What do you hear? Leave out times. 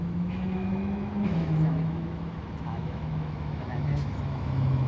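Street traffic.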